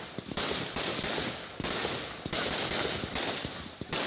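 Aerial fireworks going off in quick succession: sharp bangs about two to three a second over a continuous hiss.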